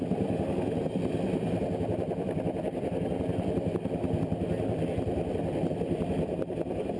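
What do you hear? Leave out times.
Helicopter hovering overhead with a load slung on its long line: a loud, steady drone of engine and rotor.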